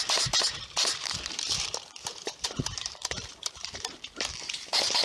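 Airsoft rifle firing a quick irregular string of shots, then another short string about four and a half seconds in. Between the strings there are lighter scattered clicks and rustling.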